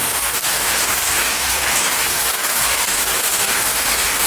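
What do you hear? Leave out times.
Steady rain: an even wash of countless small drops splashing, holding the same level throughout.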